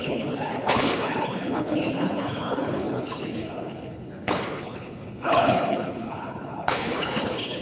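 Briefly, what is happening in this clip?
Badminton rallies: racket strings hitting a shuttlecock in sharp cracks, echoing in a large hall, with players' voices and calls between the rallies.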